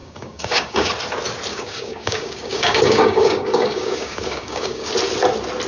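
Rustling and crinkling of cloth and disposable pads as a hand works inside a hanging pigeon nest basket, with scattered small knocks, loudest about two and a half seconds in.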